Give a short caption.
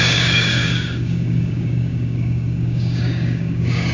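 A steady low hum, with a few short breaths on top.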